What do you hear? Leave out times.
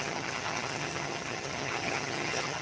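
Whirlpool jets of a small jacuzzi pool churning the water, a steady rushing and bubbling.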